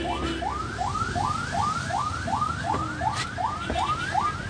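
Emergency vehicle siren on a fast yelp, short rising whoops repeating about three times a second, heard from inside a moving vehicle over the low rumble of its running. A single sharp knock sounds about three and a half seconds in.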